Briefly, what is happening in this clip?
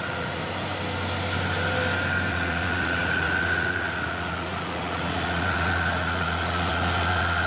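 Heavy truck engines labouring up a steep climb.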